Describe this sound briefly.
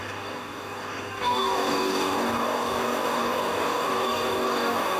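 Bench grinder motor running steadily with a homemade scouring-pad wheel.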